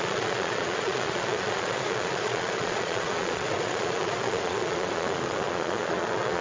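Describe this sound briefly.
Ocean surf breaking and washing up the beach, a steady rush.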